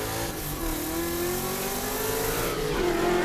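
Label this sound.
car engine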